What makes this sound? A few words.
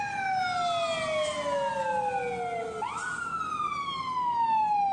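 siren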